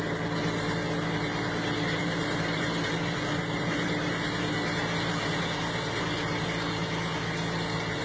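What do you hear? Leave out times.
A World War II Allis-Chalmers high-speed artillery tractor's engine running steadily as the tractor drives along, heard from inside its cab as an even, unchanging drone.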